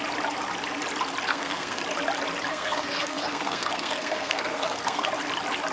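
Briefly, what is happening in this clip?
Shallow stream running over cobbles and rocks, a steady babbling and trickling of water that does not change.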